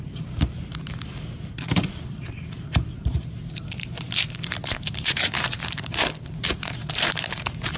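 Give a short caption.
Foil trading-card packs being torn open and the cards shuffled through: crinkling, tearing wrapper noise with a few sharp taps, over a steady low hum.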